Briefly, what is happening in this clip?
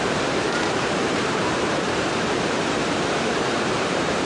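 Steady, even rushing noise without breaks or changes in level.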